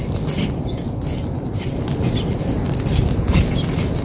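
Long metal tongs raking hot charcoal briquettes in a Weber kettle grill, with faint scattered scrapes and clinks, over a low wind rumble.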